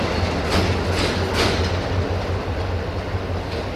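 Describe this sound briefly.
CFR 060-DA (LDE2100) diesel-electric locomotive passing by.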